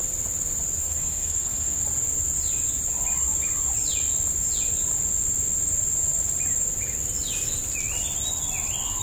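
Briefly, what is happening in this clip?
Steady high-pitched insect drone, with short bird chirps scattered throughout.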